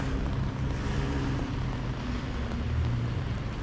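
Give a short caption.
Traffic on a wet city street in steady rain: tyres hiss on the soaked road as cars pass through the intersection.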